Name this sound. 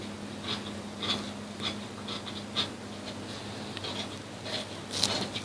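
taps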